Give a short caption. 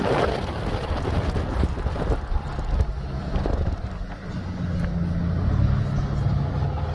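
A vehicle driving on a snowy road.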